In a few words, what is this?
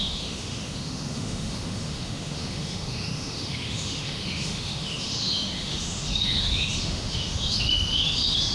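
bird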